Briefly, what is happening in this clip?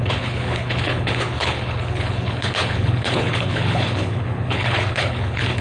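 Plastic-wrapped parcel being cut open with scissors: irregular sharp snips and crackling of the plastic wrapping, over a steady low hum.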